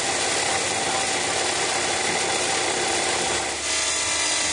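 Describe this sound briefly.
Benchtop abrasive cut-off saw (chop saw) starting up.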